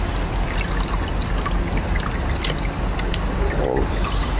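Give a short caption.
Acid pouring and trickling out through the drilled holes of a perforated inner bucket as it is lifted out of the outer plastic bucket of the acid bath.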